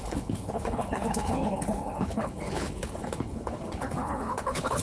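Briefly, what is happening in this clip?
Several hens clucking steadily, with scattered short sharp taps from beaks pecking at feed in a basin.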